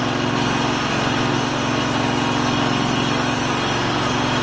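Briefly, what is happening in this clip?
Ferris zero-turn mower's engine running steadily while the mower is driven a short way.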